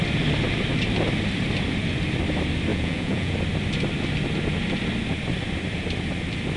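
Limited Sportsman race car's engine running hard at racing speed, heard from a hood-mounted camera. It is loud and overdriven, with wind buffeting the microphone.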